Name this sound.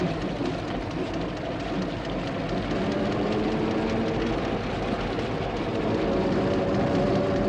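car engine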